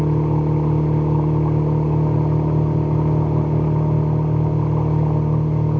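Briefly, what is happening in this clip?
Outboard motor running steadily at cruising speed, driving a small fishing boat, with water rushing and spraying along the hull.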